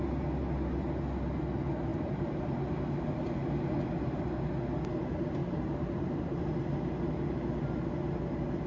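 Steady, even rumble of a jet airliner's cabin in flight. It replaces a brief moment of coach-bus running noise that cuts off abruptly about a third of half a second in.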